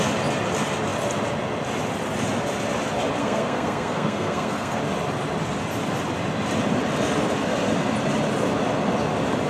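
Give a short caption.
Freight train of intermodal well cars, many of them empty, rolling past close by: a steady rumble of steel wheels on rail with clickety-clack from the wheels over the rail joints.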